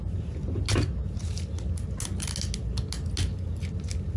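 Scalpel cutting at the nasal septum of a preserved dog head specimen: a run of sharp clicks and snips, the loudest about a second in.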